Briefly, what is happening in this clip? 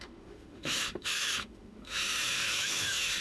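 Cordless drill/driver backing out the screws of a gas water heater's combustion chamber access cover: two short runs.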